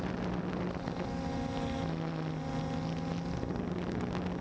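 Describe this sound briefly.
A DJI Phantom quadcopter's electric motors and propellers buzzing in flight, the pitch shifting in small steps as the motors adjust.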